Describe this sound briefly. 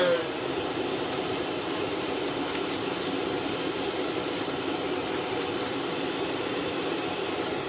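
Handheld power sander with a small disc running steadily with a high whine as it sands a cricket bat's wooden handle.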